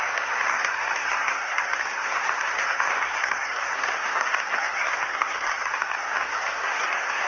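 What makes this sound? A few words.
applause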